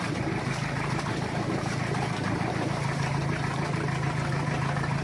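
Nissan 2.5-litre diesel boat engine running steadily at idle, its wet exhaust discharging cooling seawater with a splash from the hull outlet.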